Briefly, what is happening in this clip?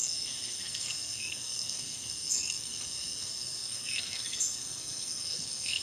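Steady high-pitched insect chorus, like crickets trilling.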